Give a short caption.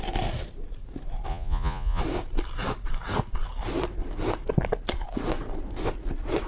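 Close-miked crunching and chewing of a mouthful of soft ice coated in matcha powder: a dense run of sharp, crisp crunches as the ice breaks between the teeth.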